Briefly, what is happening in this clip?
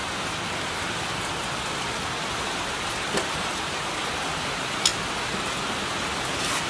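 Steady hiss of rain falling, with a few scattered short clicks and knocks from hands working at the engine-to-gearbox joint.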